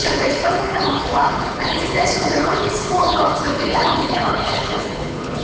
nizza, airport, terminal 1, departure gates & shopping zone
tweeting small birds in the departure zone of the airport, some announcements
soundmap international: social ambiences/ listen to the people in & outdoor topographic field recordings